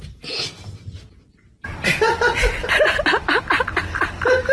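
A person laughing hard: a quick run of high-pitched laughs starts about two seconds in and ends in a few longer, drawn-out notes.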